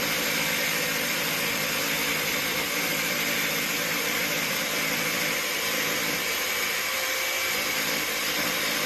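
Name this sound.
power tool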